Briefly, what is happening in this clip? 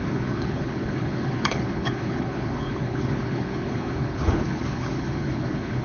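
Small electric pet clipper buzzing steadily while a cat's paw fur is trimmed.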